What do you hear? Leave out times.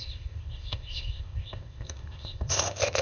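Small birds chirping repeatedly in short falling notes.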